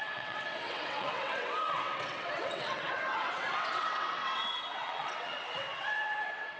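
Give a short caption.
Indoor volleyball play in a large, echoing gym: the ball being struck, sneakers squeaking briefly on the court, and players and spectators calling out.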